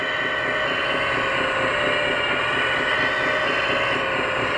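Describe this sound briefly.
Scale sound modules of RC construction models.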